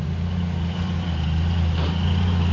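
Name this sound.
car engine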